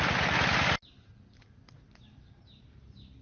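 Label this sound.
water pump engine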